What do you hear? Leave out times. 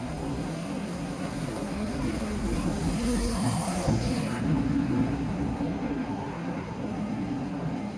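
Mori Seiki SL-154SY CNC lathe running with a steady mechanical hum.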